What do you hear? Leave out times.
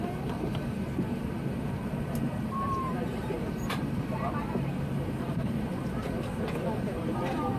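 Cabin noise of an Airbus A380 taxiing after landing: a steady low rumble from the engines and the rolling aircraft, with passengers talking faintly in the background and a couple of sharp clicks.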